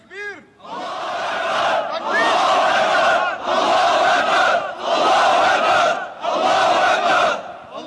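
A large group of men chanting in unison: about five loud shouted chants of roughly a second each, in quick succession. This is the battle cry closing a Syrian armed group's recorded formation announcement.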